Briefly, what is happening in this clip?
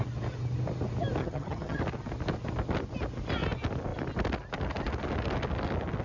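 Speedboat running at speed: a steady engine hum under loud wind buffeting the microphone and rushing water from the wake.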